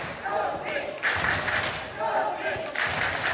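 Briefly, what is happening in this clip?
Hall crowd chanting "Conny! Conny!" in a steady rhythm, with low thuds keeping the beat.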